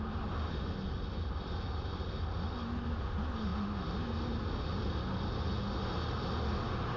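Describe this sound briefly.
Kawasaki Ninja ZX-10R inline-four engine running at highway speed under heavy wind rush on the microphone. A low engine note wavers up and down through the steady roar.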